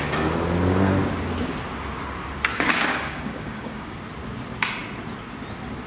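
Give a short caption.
X'trapolis electric train pulling away.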